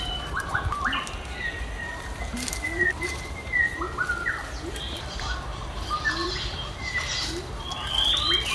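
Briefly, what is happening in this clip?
Birds chirping and whistling in repeated short calls, with a few faint knocks scattered among them.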